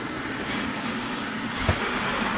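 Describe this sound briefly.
360 S9 robot vacuum running, a steady hiss from its suction fan and brushes.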